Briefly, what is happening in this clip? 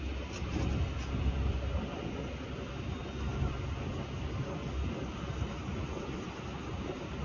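Fishing boat's engine running with a steady low rumble, mixed with a haze of wind and sea noise.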